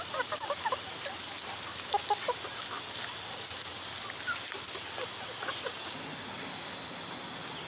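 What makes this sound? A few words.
chicken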